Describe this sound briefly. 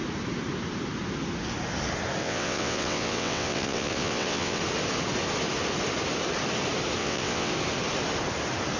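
Steady rush of a fast-flowing river swollen with new floodwater.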